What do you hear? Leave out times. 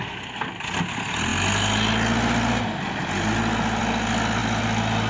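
JCB backhoe loader's diesel engine running at steady revs while the front bucket works soil, with a few brief dips in the engine note.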